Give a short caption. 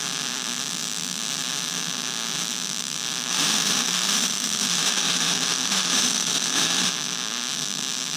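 A low hum with two sharp knocks.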